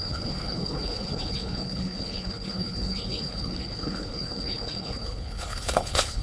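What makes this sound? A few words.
insects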